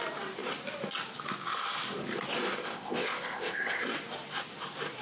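Bites and crunching of crumbly frozen sweet ice, a run of irregular crackles with one loud crunch about two seconds in.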